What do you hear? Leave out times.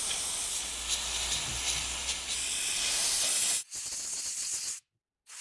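Cloth rubbing over small metal starter-motor parts as they are wiped clean: a scratchy hiss in strokes that comes in two long stretches.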